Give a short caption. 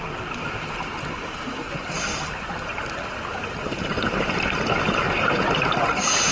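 A scuba diver breathing through a regulator underwater.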